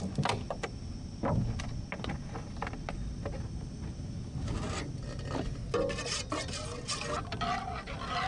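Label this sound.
water pouring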